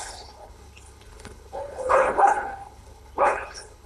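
A dog barking in short single barks with gaps of about a second, including a quick double bark about two seconds in.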